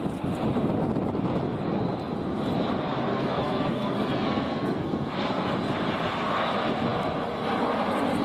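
Airbus A400M Atlas flying low overhead in a steep banked turn, its four Europrop TP400 turboprop engines and propellers running with a loud, steady noise.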